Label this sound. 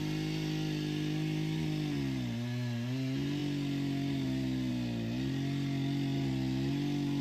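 chainsaw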